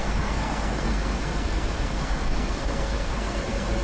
Viseu, fifth floor H06.30